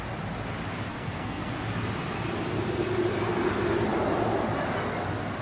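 Distant engine rumble, a low steady drone that swells in the middle and eases off again, like traffic or an aircraft passing far off. Faint, very short high bird chips sound now and then over it.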